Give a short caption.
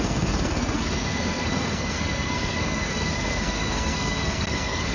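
MH-60S Sea Hawk helicopter running on the ground: a loud, steady rotor and turbine-engine noise that changes abruptly several times.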